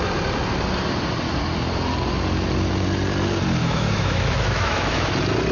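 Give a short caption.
Twin-engine Airbus A330 airliner's turbofan engines running on the runway: a steady, loud jet rumble.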